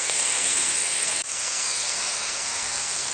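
Oxy-fuel cutting torch on a pipe beveler hissing steadily as its jet cuts through the wall of a 30-inch steel pipe. The hiss dips briefly about a second in.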